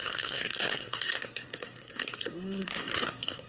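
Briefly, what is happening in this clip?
Resealable plastic candy bag crinkling in rapid crackles as it is handled.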